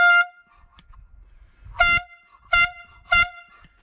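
Handheld compressed-gas air horn blasting a single pitched tone: one half-second blast at the start, then three short blasts in quick succession in the second half.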